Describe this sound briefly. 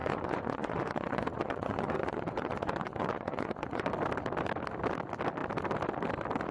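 Loud, steady wind rush and road noise inside a Ford Mustang convertible driving with the top down, the wind buffeting the microphone.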